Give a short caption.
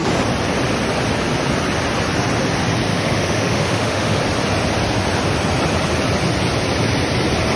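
Steady rush of water from a rocky stream's rapids and small cascade, a constant even hiss with no breaks.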